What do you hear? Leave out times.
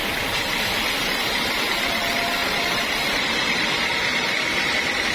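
Band sawmill running and cutting lengthwise through a dry teak slab, a steady noisy whine with a high tone.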